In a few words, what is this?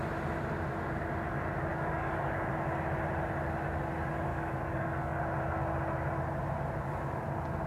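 diesel locomotive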